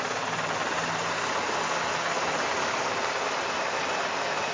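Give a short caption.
Two UH-60 Black Hawk helicopters flying overhead together.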